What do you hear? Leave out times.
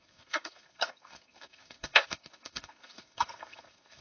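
Paper templates and tape rustling and crinkling as they are handled and stuck down onto wood.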